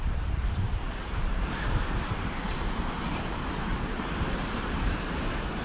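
Surf washing onto a steep beach, mixed with wind buffeting the microphone as a steady low rumble.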